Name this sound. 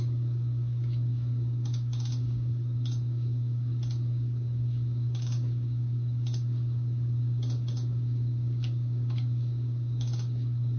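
computer clicks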